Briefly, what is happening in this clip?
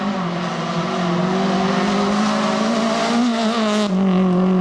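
BMW 3 Series rally car's engine under hard acceleration on a gravel stage.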